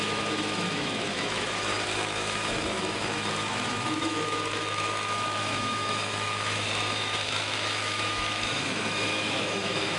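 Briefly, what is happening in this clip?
Large scale RC model Boeing-Vertol CH-47 Chinook's two tandem rotors and drive running steadily in flight, a continuous rotor hum with a steady high-pitched whine on top.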